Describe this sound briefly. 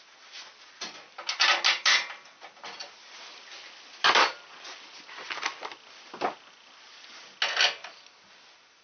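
Hand tools and steel parts clinking and clanking as work goes on at a garden tractor's rear axle.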